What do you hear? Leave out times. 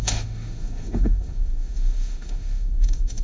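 Low, steady rumble of a Citroen C4 Picasso's 1.6 HDi diesel and its tyres at low speed, heard from inside the cabin.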